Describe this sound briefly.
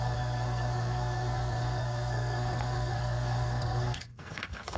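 Electric wire-stripping machine's gear motor running with a steady hum.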